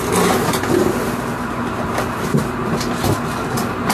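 Cardboard boxes being handled: light scraping and a few short, sharp knocks as a flat box is lifted out of a larger corrugated shipping carton.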